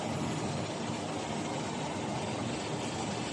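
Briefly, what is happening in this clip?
1000 mm high-speed flexo printing press running at production speed: a steady, even mechanical running noise with no separate knocks or strokes.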